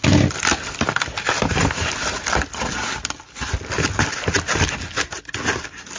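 Box cutter slitting the packing tape and cardboard of a taped box, then the cut cardboard being pulled apart, with irregular crackling, scraping and tearing.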